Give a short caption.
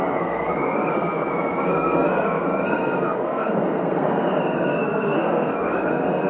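Steady rush of a heavy rainstorm.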